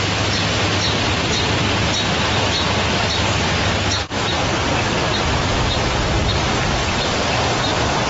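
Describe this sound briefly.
Bird chirping.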